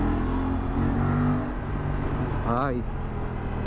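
Aprilia RS 457's 457 cc parallel-twin engine pulling steadily under acceleration, with wind rush over the microphone. A short voice cuts in about three seconds in.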